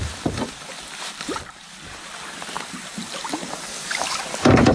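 Small knocks and water lapping against a boat, then near the end a sudden loud burst of splashing as a hooked trout thrashes into the landing net.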